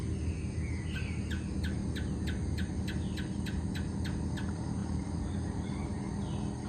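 A bird calling a rapid run of about a dozen short, sharp notes, roughly three a second, starting about half a second in and lasting some three seconds, over a steady low rumble of background noise.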